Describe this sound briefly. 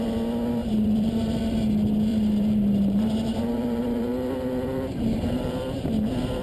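Kawasaki ZX-10R inline-four motorcycle engine in a sand-rail buggy accelerating hard through the gears.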